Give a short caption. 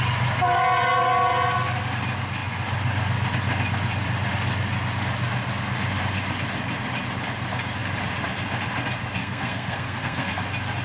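A train rumbles past on the rails, its sound slowly fading.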